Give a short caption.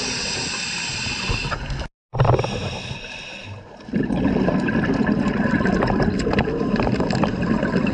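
Scuba diver breathing through a regulator underwater.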